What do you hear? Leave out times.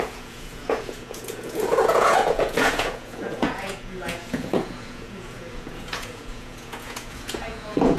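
Plastic shrink wrap being cut and pulled off a trading-card box, with crinkling, and scattered taps and knocks as the cardboard box is handled and its lid lifted off.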